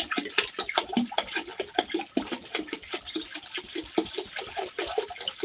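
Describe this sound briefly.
Liquid microbial culture pouring from a plastic jerrycan into a drum of water.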